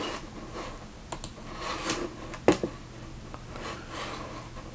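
A few faint, scattered clicks of a computer mouse, the sharpest about two and a half seconds in, over a steady low hum.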